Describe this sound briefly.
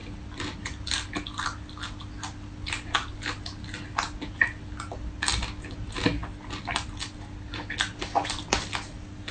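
Close-miked biting and chewing of hard-frozen chocolate-coated ice cream bars.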